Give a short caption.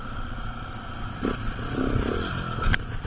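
Beta enduro dirt bike engine running under a rider on a rough dirt track, its pitch rising and falling with the throttle, with clattering from the bike over the bumps and a few sharp knocks late on.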